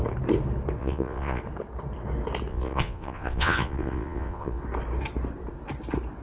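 A person chewing a mouthful of roast pork, with irregular small wet clicks and smacks of the mouth; the sharpest come about half a second in and again past the middle.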